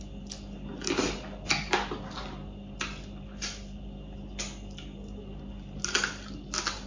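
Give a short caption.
Shells of cooked blue crab cracking and crackling as they are picked apart by hand and the meat is sucked from them.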